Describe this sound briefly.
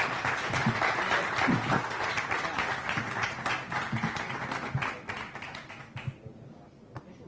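Audience applauding.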